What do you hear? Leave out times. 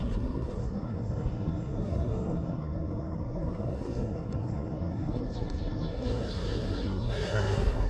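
Outdoor riverside ambience: a steady low rushing noise with a thin, steady high whine throughout, a few faint clicks and a couple of brief soft noises.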